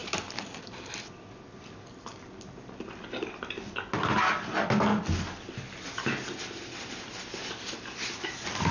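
Close-up eating sounds: a person chewing food and smacking their lips between bites, with the loudest sounds about halfway through.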